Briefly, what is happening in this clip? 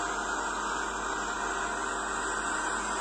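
Steady rushing noise from an outdoor recording, cutting in abruptly, with no clear engine note or distinct events.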